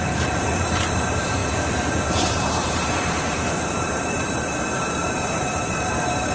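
Diesel locomotive hauling a passenger train: a steady low engine rumble with a thin, high, even whine over it.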